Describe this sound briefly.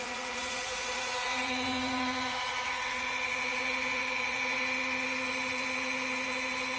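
Dremel rotary tool with a felt buffing wheel running at steady speed, a constant high whine, polishing the engagement surfaces of AK-47 trigger parts.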